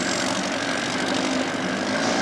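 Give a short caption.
The 2002 Penn Yan Swift's boat engine running at an even pitch, with a steady hiss over it.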